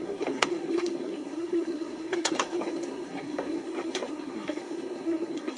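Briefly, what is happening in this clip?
Inside a sailboat's cabin in a storm: a steady low moaning tone with irregular sharp clicks and knocks over it.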